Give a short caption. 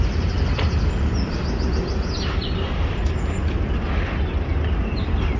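Outdoor park ambience: small birds chirping and trilling over a steady low rumble.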